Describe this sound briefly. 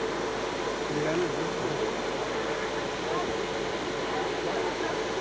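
A steady, loud engine drone with a constant hum holds throughout, under the murmur of a crowd's voices.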